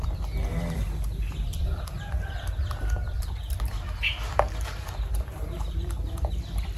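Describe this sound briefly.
Chickens clucking faintly in the background, with scattered small clicks over a low steady rumble.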